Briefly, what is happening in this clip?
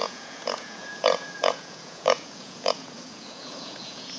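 Potbellied pig giving many short grunts in a loose series.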